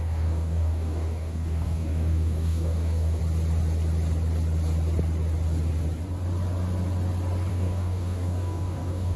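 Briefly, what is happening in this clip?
Outboard motor of a small fishing boat running at speed, a steady low drone with water rushing past the hull and wind on the microphone.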